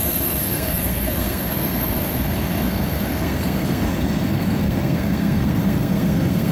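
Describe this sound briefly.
Freight cars of a CN train rolling past on a curve: a steady rumble of steel wheels on rail.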